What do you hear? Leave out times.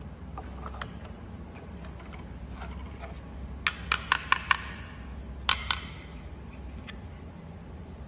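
Plastic toy food pieces clicking and tapping as they are handled and set down on a tabletop: scattered light clicks.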